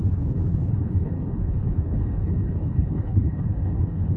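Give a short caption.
Steady cabin noise inside an Airbus A321neo airliner in flight: a constant low rumble of engines and airflow, with a few faint steady tones over it.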